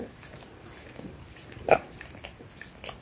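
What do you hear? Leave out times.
A Shiba Inu licking and nibbling bare toes: faint, irregular wet licking and mouth clicks.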